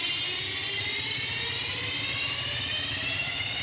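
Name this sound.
sound system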